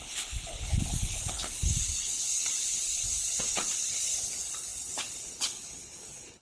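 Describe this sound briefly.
Butane torch lighter hissing at the fuse.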